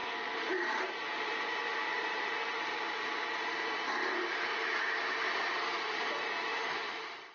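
Bridgeport milling machine spindle running, its small twist drill cutting a hole into a metal plate: a steady motor whine mixed with cutting noise, which winds down near the end as the spindle is stopped.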